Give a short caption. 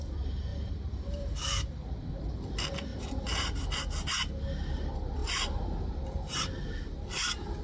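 Metal rubbing, scraping and clicking from impressioning a key for a garage door lock: a key blank is worked in the lock with locking grips and filed.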